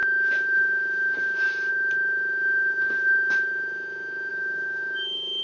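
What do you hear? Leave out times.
Pure sine test tone played from a computer.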